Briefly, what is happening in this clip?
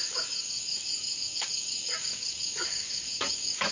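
Insects trilling steadily in a high, pulsing chorus.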